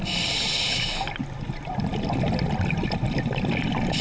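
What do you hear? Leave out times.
A scuba diver breathing through a demand regulator underwater.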